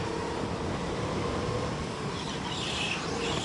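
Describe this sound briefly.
A go-kart racing around the track, its motor note holding steady and drifting slightly up and down, with short bursts of tyre squeal several times as it corners.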